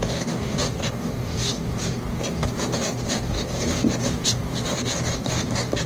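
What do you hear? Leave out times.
A yellow Dixon Ticonderoga pencil writing on a paper worksheet: faint, quick scratchy strokes in short runs with small pauses between words. A low steady hum runs underneath.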